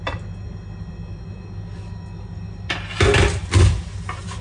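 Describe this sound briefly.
Light clinks and scrapes of a spatula serving roasted vegetables from a foil-lined metal baking tray.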